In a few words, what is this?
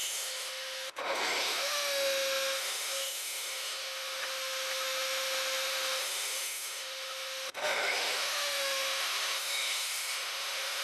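table saw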